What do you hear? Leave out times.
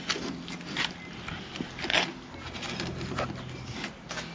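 Cardboard shipping box being handled and opened by hand: irregular rustling and scraping of cardboard and packing tape.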